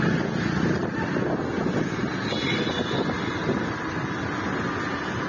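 Steady wind buffeting the microphone over the running noise of a moving vehicle, a continuous rushing rumble.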